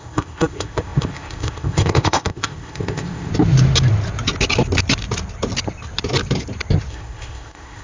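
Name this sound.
clinking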